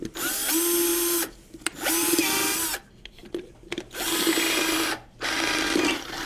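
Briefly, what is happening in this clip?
Cordless drill with a 3/8-inch bit boring out the four cap-screw holes in the base of a prosthetic socket.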